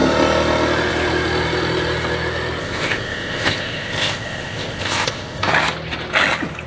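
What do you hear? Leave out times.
Loaded dump truck's engine running.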